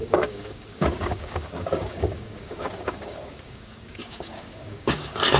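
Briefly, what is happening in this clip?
Scattered knocks, bumps and rustling of bags and boxes being handled and moved in an open car boot.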